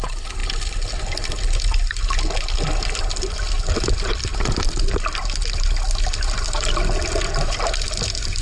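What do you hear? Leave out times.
Muffled underwater sound picked up through a camera in the sea: a steady low rumble of moving water with scattered short clicks and pops.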